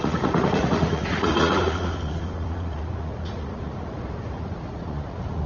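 A rapid clattering rattle of many quick clicks for about two seconds, loudest near its end, then only a low steady hum.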